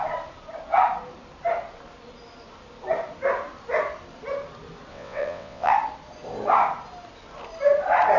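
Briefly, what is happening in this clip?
A dog barking over and over in short barks, often in quick pairs.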